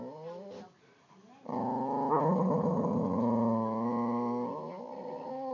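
Boxer dogs growling as they squabble over a wiffle ball: long, drawn-out growls with a short break about half a second in, then growling again and a further growl near the end.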